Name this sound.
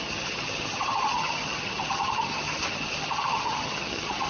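animal call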